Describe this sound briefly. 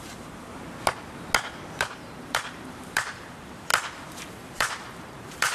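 Repeated chopping, a blade striking wood.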